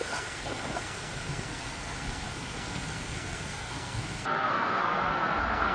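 Steady rain falling together with a swollen, muddy river rushing over rocks. About four and a half seconds in, the sound jumps abruptly louder and duller, a steady rushing.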